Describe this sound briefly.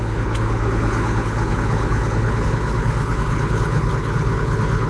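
Case International 7140 tractor's six-cylinder turbo diesel engine running steadily at idle.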